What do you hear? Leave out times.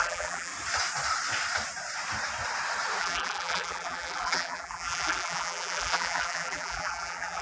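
A freight train of loaded open hopper wagons rolling past: a steady hissing noise of steel wheels running on the rails over a low rumble.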